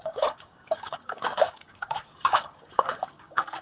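A live fish splashing and thrashing in a metal basin of water, in short, irregular splashes several times a second.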